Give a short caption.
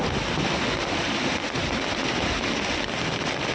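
Heavy rain pouring down steadily.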